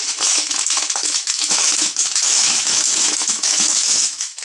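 Clear plastic packaging crinkling and rustling in the hands as an 80 mm fan filter is taken out of it, with many small crackles; it dies away near the end.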